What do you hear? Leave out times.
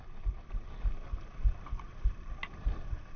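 Low, irregular thumping and a faint steady hum aboard a small fishing boat at sea.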